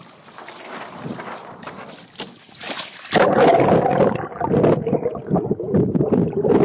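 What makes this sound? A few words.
underwater water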